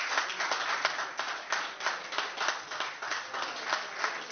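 Applause from a small audience, many hands clapping out of step without a break.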